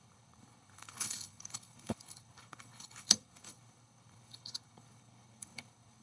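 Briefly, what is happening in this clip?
Knife and fork clinking and scraping on a ceramic plate while cutting up a crusty baked bread, with a faint steady hum behind. The clicks are short and scattered.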